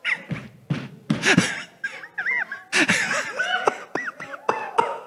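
Scattered laughter and short vocal reactions from a congregation, quiet and broken into many brief sounds.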